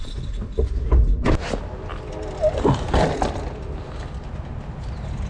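Several separate knocks and thuds of things being handled, the loudest about one and a half seconds in and again about three seconds in.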